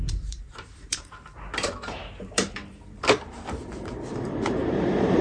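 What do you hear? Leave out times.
Scattered light clicks and taps of tools being handled.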